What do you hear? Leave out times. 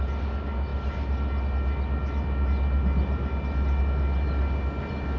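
A locomotive idles with a low rumble and a steady whine.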